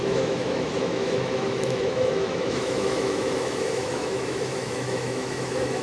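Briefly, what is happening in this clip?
Indian Railways passenger train coaches rolling past at low speed, a steady rumble of wheels on rail.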